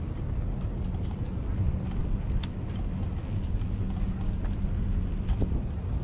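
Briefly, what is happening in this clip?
Steady low rumble of outdoor noise picked up while riding a bicycle, with a few faint clicks.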